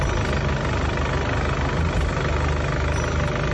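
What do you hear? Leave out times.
Volkswagen Passat B8 2.0 TDI four-cylinder diesel engine idling steadily, with its new glow plugs fitted.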